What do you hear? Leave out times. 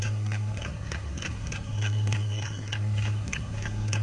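A clock ticking steadily and evenly over a low, steady hum.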